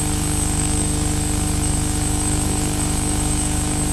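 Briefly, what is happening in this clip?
Steady hum and hiss of the recording, with several fixed tones held unchanged throughout.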